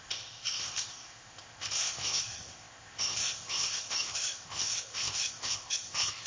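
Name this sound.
hand file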